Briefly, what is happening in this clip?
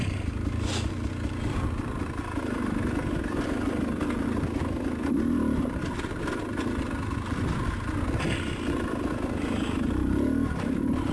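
Off-road motorcycle engine running continuously at varying throttle, with scattered clatter and sharp knocks throughout.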